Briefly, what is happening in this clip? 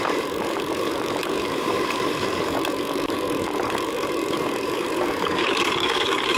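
Riding noise from a bike-mounted camera on a recumbent cycle: steady tyre and wind hiss with frequent small rattles and clicks from the cycle and its bags.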